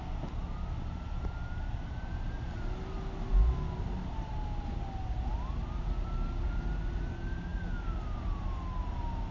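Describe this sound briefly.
Emergency vehicle siren wailing.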